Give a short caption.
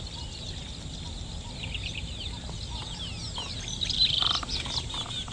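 Wild birds calling in quick runs of high chirps.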